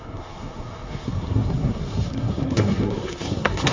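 BMX bike and rider crashing onto asphalt: a sharp clatter about three seconds in, then a quick run of knocks and clatters near the end, over a steady low rumble.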